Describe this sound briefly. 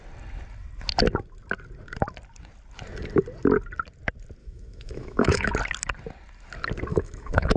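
Water sloshing and gurgling around a camera held underwater and at the surface while a spearfisher swims, in irregular splashes and surges.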